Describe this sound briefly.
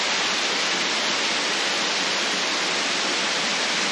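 Rushing water of a creek and small cascading waterfall, a steady hiss.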